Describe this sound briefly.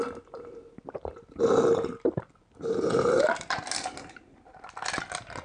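A person gulping a basil seed drink from a glass.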